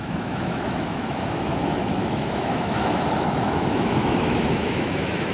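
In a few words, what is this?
ocean waves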